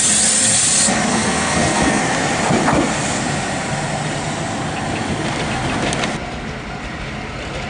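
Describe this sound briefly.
Hankai Tramway streetcar running on the rails.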